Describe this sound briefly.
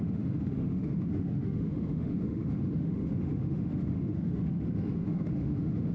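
Cabin noise inside a Boeing 767-300 climbing after takeoff: the jet engines at climb power and the rush of air over the fuselage make a steady low rumble that doesn't change.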